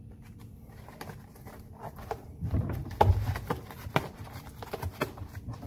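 Handling noise: scattered knocks and taps as a slit foam pipe-insulation sleeve is worked onto the steel handle of a converted barbell, with a few heavier thumps about three seconds in.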